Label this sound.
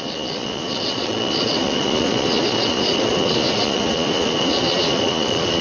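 insects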